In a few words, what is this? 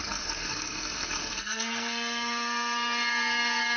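robot saw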